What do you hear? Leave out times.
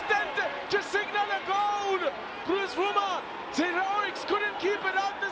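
Footballers' voices shouting on the pitch, many short calls overlapping one after another, with a few sharp knocks mixed in.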